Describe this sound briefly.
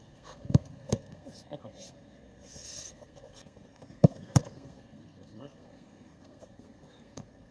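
Football being kicked at a goalkeeper and stopped by his gloves.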